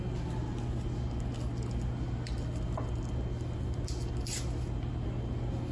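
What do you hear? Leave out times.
Steady low hum of restaurant room noise.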